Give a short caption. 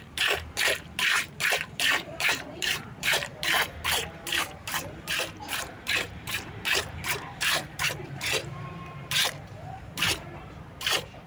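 Hand milking of a cow.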